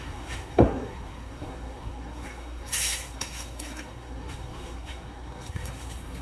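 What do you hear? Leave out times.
Red wine poured from a bottle into a wok of vegetables, the liquid splashing and dripping into the pan.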